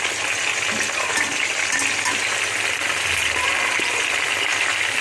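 Stuffed baby brinjals sizzling steadily as they fry in hot oil in a steel kadhai, with a few light clicks of a slotted spoon against the pan as they are turned over.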